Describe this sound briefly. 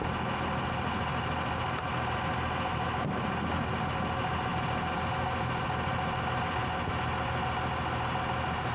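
A steady idling engine drone.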